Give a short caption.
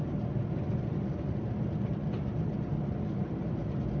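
Steady cabin noise inside a Boeing 787-9 airliner in flight: an even low rush of airflow and engine drone, with a few faint steady hum tones above it.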